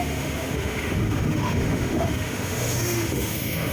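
Steady rumble of passing road traffic, swelling a little from about half a second in, with faint voices over it.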